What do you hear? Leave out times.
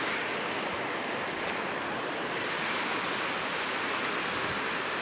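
Steady rushing of a fast-flowing, rocky mountain river.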